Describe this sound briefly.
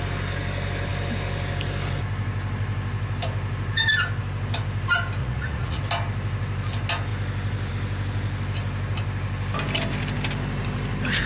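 Backhoe's diesel engine running steadily.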